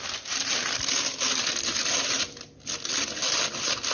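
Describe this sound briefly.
Clear plastic packaging bag crinkling and rustling as it is handled and opened to take out a small accessory, in long spells of crackle broken by short pauses.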